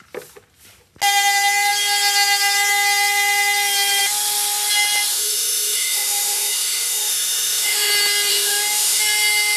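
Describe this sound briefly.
Handheld angle grinder running with a steady high whine, stripping rust from a steel refrigerator door.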